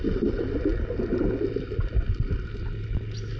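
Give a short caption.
Muffled underwater sound from an action camera in a waterproof housing during a breath-hold dive: water moving and gurgling.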